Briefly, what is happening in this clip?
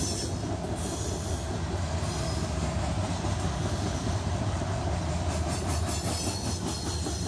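Loaded coal hopper cars of a long freight train rolling steadily past, a loud, continuous rumble of wheels on rail. High-pitched wheel squeal comes and goes over it.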